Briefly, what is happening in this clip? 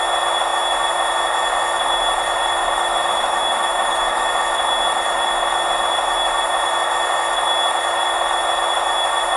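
Sampled Class 66 diesel engine idling, played by a Hornby HM7000 TXS sound decoder through a small sugar-cube speaker in a stationary model locomotive: a steady, thin hum with little bass and a faint constant high tone, unchanging throughout.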